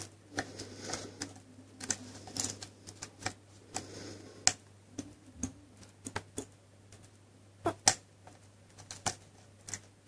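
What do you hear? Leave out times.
Lock-picking sounds from an ASSA seven-pin lock: a steel pick scraping and clicking against the pins, with light tension from a pry-bar tension tool. Scattered small metallic clicks run throughout.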